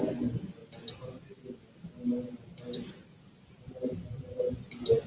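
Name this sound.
computer mouse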